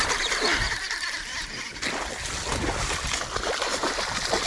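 A hooked snakehead (murrel) thrashing and splashing at the water surface while it is played on a baitcasting rod, in repeated irregular splashes. Low wind rumble on the microphone runs underneath.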